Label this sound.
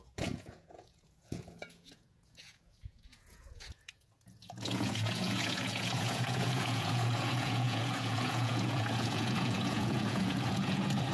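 pouring water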